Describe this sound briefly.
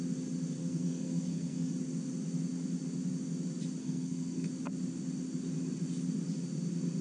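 Steady machine hum from running electrical equipment.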